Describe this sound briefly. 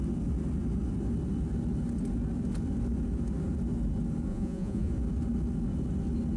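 Boeing 737-500's CFM56 turbofan engines heard from inside the cabin.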